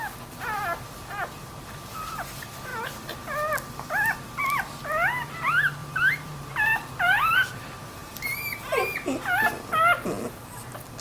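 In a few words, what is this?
puppy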